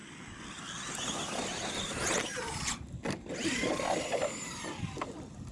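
Radio-controlled monster truck's motor and drivetrain whining, rising and falling with the throttle. There is a sharp knock about two seconds in and another about a second later.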